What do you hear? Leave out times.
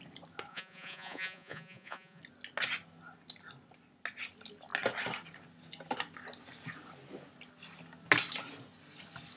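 Close-up eating sounds from people eating noodles: irregular chewing, smacking and small clicks of a fork in a takeout container.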